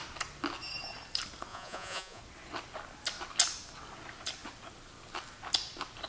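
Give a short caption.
Close-up chewing of a collard green leaf wrapped around rice and gochujang, with irregular short clicks throughout.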